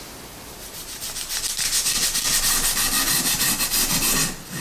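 Serrated bread knife sawing through the edge of a sponge cake sheet on parchment paper, trimming it in quick back-and-forth strokes. The sawing starts about one and a half seconds in and stops about a second before the end, after faint rustling.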